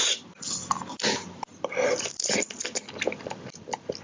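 Close-miked wet mouth sounds from eating: a few loud hissing, slurp-like bursts in the first half, then small lip and tongue clicks.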